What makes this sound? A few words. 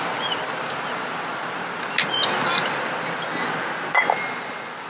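croquet ball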